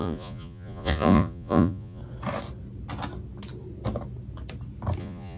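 Several light, separate taps and clicks from hands handling things at the table, the sharpest two a little over a second in.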